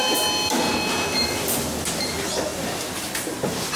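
Schindler 5400 elevator's arrival chime ringing out in several held tones, then a sharp clunk under a second in as the landing doors start to move, followed by the steady rumble of the doors sliding open, with a few light clicks.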